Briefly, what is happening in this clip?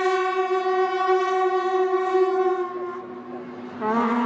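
Long horn-like notes of a show soundtrack played over loudspeakers.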